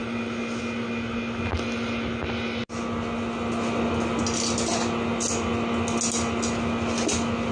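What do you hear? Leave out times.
A steady electrical appliance hum with several fixed tones fills a small kitchen, broken by occasional short clicks and knocks of kitchen items being handled.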